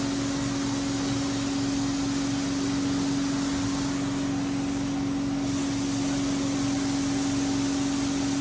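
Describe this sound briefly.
Water hissing from a hose wand sprayed onto a rug, over a steady motor hum.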